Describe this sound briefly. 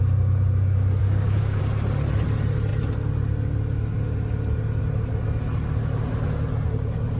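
A vehicle engine running at low revs, its pitch shifting a little up and down.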